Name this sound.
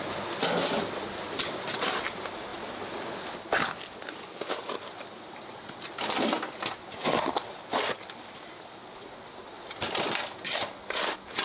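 scraping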